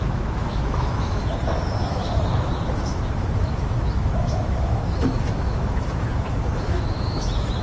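Outdoor rooftop ambience: a steady low rumble with a few faint, short bird chirps, about one and a half seconds in and again near the end.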